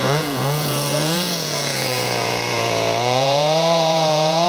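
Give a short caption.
Two-stroke chainsaw running at high revs, cutting into ice.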